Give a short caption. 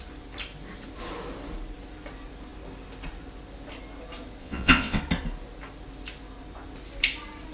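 Close-miked eating sounds: wet mouth clicks and smacks of chewing, with fingers mixing rice and gravy on a steel plate.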